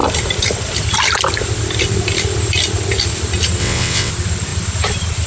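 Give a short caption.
Hands working under shallow, muddy stream water while a crab trap is being set in the streambed.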